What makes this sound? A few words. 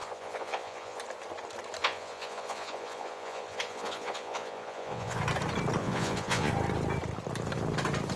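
cat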